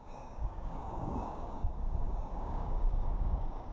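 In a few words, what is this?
surf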